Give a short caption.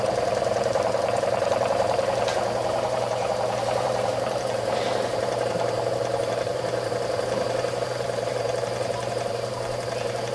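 Homemade hot-plate Stirling engine with copper end-cap cylinders running fast, a rapid steady whirring rattle of its crank and connecting rods over a low steady hum. It is running unbalanced, with its connecting rods loosely attached.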